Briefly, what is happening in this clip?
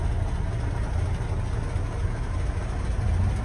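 Low, steady vehicle engine and road rumble.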